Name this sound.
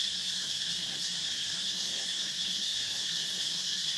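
insects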